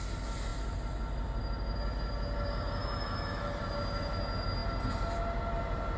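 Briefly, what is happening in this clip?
Class 66 diesel-electric locomotive 66171, with its two-stroke V12 diesel, approaching at the head of a freight train. It gives a low engine rumble that grows steadily louder as it nears.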